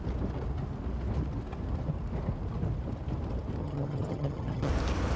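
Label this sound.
tunnel boring machine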